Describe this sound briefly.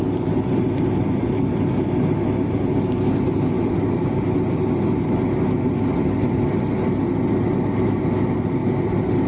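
Turboprop airliner's engines and propellers droning steadily, heard inside the passenger cabin during the descent to land. It is a loud, even drone with a low hum and a few held tones over a rushing noise.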